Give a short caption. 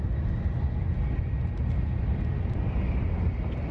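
Steady low rumble of a Shinkansen bullet train's passenger cabin while the train is running.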